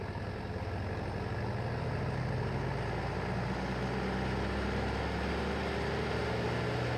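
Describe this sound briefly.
An engine running steadily.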